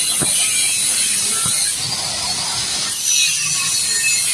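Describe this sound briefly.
Metal silencer parts being handled and worked by hand: scattered metallic clicks and scrapes over a steady hiss.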